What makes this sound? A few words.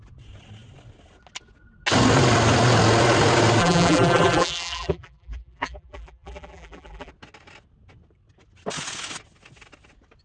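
angle grinder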